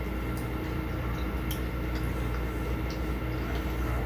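Steady low droning rumble with a faint hum, like a running machine, and a few faint short clicks over it.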